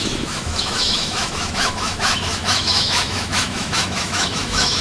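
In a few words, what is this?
hacksaw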